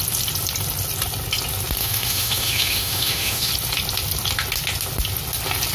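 Sesame-coated chicken patties deep-frying in hot oil: a steady sizzle with many sharp crackles and pops, which come from the sesame seeds popping in the oil.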